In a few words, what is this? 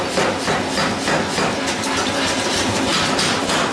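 power hammer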